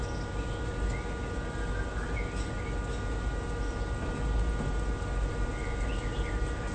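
A group of rabbits chewing leafy greens: a steady, dense crackle of many small munching bites, with a steady hum underneath and a few faint high chirps.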